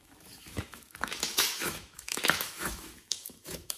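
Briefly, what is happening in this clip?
Glossy slime with clay and glitter mixed in being squished, folded and stretched by hand, giving a run of irregular wet clicks, pops and crackles.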